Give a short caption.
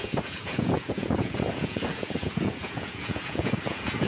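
Passenger train coaches rolling out of a station, wheels clattering over the rail joints in a continuous run of irregular clicks and rumble, heard from the open doorway of a moving coach.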